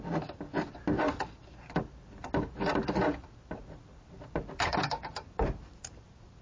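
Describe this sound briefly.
Hands working the CHS coolant heat storage tank's electric water pump loose from its mount on a 2009 Toyota Prius: irregular clicks, knocks and scraping of the pump housing and fittings. They come in several short clusters.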